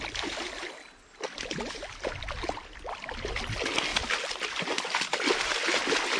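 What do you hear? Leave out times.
A hooked trout thrashing and splashing at the surface of a shallow stream, over the running water.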